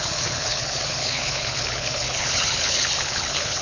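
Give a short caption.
Water gushing and splashing out of an RV water heater's open anode-rod drain port while a tank flush wand on a garden hose sprays inside the tank, washing out built-up calcium and lime sediment. The sound of running water is steady throughout.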